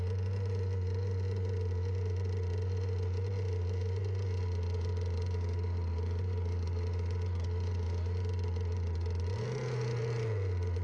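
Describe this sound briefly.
Two-stroke gas engine of a Pro Boat Zelos 48 RC boat, heard loud and close.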